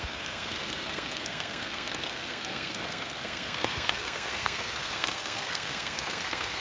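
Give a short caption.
Steady rain falling on forest leaves and undergrowth, a dense even hiss with single drops ticking on nearby leaves.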